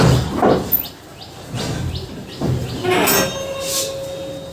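A few sharp knocks and clicks of parts being handled. Two are close together about a third and three-quarters of half a second in, and another comes about three seconds in, followed by a faint ringing tone.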